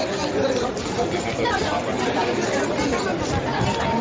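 Chatter of many people talking at once, a steady murmur of indistinct voices with no single clear speaker.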